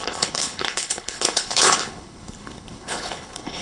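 Foil-lined coffee pouch crinkling as it is handled and opened: a run of small crackles, the loudest just under two seconds in, then it goes faint.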